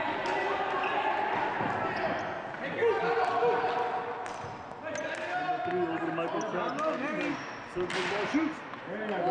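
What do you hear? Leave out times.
Ball hockey played on a gym's hardwood floor: sharp clacks of sticks and the ball hitting the floor and walls, echoing in the large hall. Voices and shouts from the players and bench run through it.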